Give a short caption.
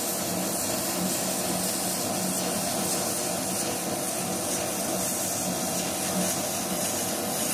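High-speed laser cutter running as it cuts a pattern in a paper sheet: a steady rushing noise with a low hum underneath, unchanging throughout.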